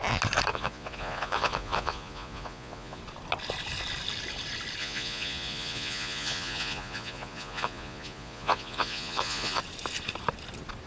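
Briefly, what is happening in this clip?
Boxer puppy wading in a shallow plastic kiddie pool, its legs splashing and sloshing the water.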